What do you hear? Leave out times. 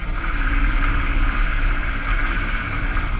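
Royal Enfield Thunderbird's single-cylinder engine running steadily as the motorcycle is ridden, picked up by a camera mounted on the bike.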